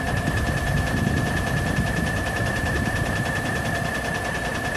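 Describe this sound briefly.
Cummins six-cylinder turbo diesel engine of a dump truck idling steadily.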